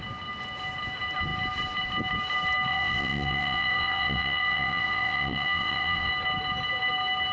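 Two level-crossing warning bells start ringing together and keep up a steady, high ringing while the warning lights flash and the barriers lower. A low rumble grows louder underneath.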